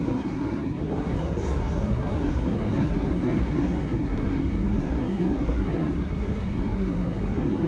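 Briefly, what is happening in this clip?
Argo Dwipangga passenger train running along the track.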